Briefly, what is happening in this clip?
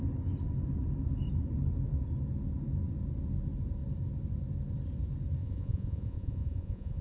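Car driving, a steady low rumble of engine and road noise with a faint steady high tone over it.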